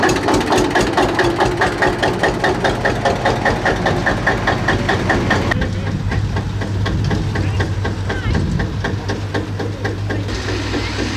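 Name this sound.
tractor engine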